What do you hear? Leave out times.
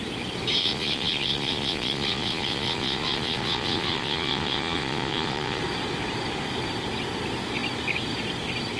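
Wild birds calling over a steady outdoor hiss.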